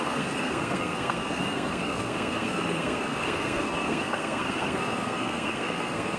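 Steady outdoor night background with a constant high-pitched drone and a hiss underneath, broken only by a few faint ticks as someone wades in shallow water.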